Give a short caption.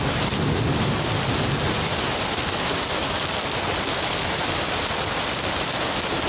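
Steady rain falling, an even hiss, with three short low rumbles.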